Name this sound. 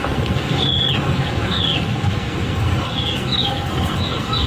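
bird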